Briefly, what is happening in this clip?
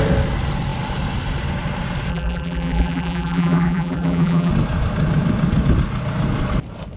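Inflatable dinghy under way on its outboard motor.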